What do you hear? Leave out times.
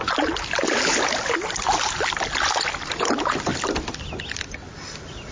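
Water splashing beside a boat as a released northern pike kicks away.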